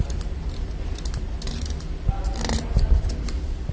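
Fine needle scratching and scoring the hard green rind of a pumpkin, in a series of short scraping strokes. The strongest strokes come about two-thirds of the way through.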